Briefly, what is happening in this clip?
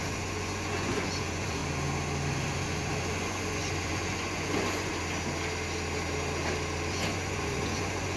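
Diesel engine of an Iveco ACCO garbage truck running steadily and growing louder as the truck draws near.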